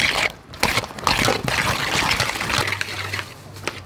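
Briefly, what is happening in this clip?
Sharp separate clicks and taps as duck eggs are cracked open over a metal bowl.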